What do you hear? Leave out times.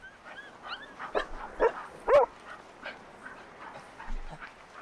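Excited dogs on leashes yipping, whining and giving short barks over and over.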